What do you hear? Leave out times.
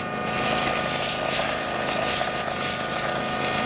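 Vacuum excavator running steadily: a constant machine drone with several steady tones over a rush of air, as its vacuum draws through the suction hose while soil is dug loose at the hole.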